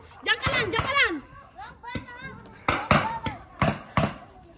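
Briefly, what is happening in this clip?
Paintball markers firing: about a dozen irregular sharp pops, some in quick pairs, with distant shouting from players in between.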